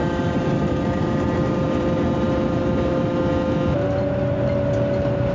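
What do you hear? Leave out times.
Grimme potato harvesting and sorting machinery running: conveyors and rollers carrying potatoes, with a steady machine hum whose pitch changes abruptly several times.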